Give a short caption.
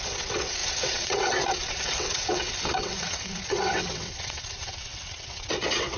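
Steel spatula scraping and knocking in a nonstick kadai as pan-fried okra pieces are scooped out and dropped into a glass bowl.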